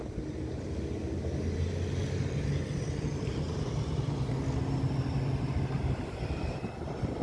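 Low engine rumble of road traffic, swelling in the middle and easing off near the end.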